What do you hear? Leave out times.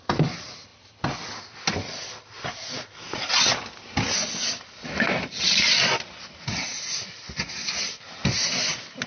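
Broom bristles sweeping dirt and debris off a wooden surface: irregular scraping swishes, with a few sharp knocks of the broom against the wood.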